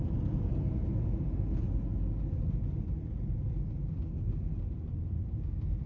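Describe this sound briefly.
Airliner cabin noise on landing: steady engine and airflow noise.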